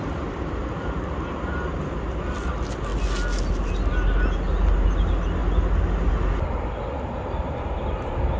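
Outdoor ambience: a steady low rumble that swells in the middle, with a few short bird chirps in the first half.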